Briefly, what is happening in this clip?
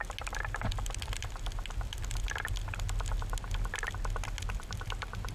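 Underwater sound picked up by a camera in a waterproof housing: a constant crackle of sharp clicks.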